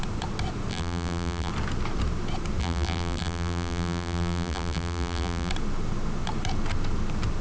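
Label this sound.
mouse and keyboard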